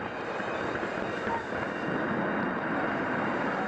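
Fireworks display heard at close range: many shells bursting and crackling so close together that they run into one dense, steady noise, with hardly any separate bangs.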